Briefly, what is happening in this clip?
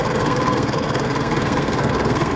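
1962 Nuffield 460 tractor's four-cylinder diesel engine idling steadily.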